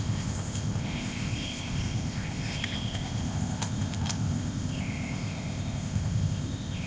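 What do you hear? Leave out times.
Steady low motor rumble.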